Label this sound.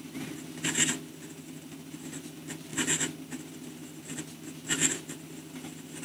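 fountain pen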